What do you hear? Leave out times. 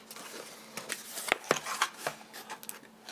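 A small cardboard box being opened by hand: the card rubs and slides as the sleeve and flaps are worked open.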